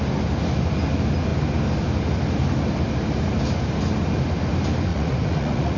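Cummins ISL9 diesel engine of a 2012 NABI 40-SFW transit bus running steadily, heard from inside the passenger cabin as a low, even rumble, with a couple of faint rattles.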